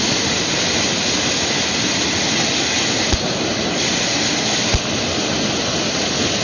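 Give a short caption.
Waterfall rushing steadily, a loud, even wash of noise from low to very high pitches.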